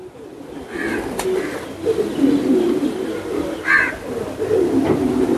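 Racing homer pigeons cooing: a low, wavering run of coos that starts about half a second in and carries on through the rest.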